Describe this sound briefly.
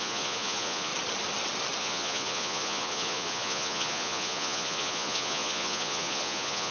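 Rain falling steadily: an even hiss that holds the same level throughout.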